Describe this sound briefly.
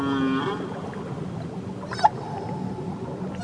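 Whale calls over a steady low wash.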